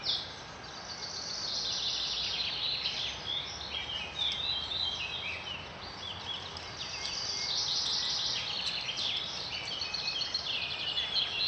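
Birds singing in the trees: a dense, continuous run of short high chirps and trills over faint steady outdoor background noise.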